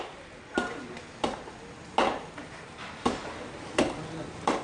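Hand tamper pounding a fresh asphalt pothole patch to compact it, a steady series of blows about one every two-thirds of a second.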